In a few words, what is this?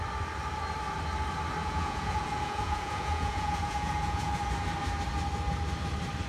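freight train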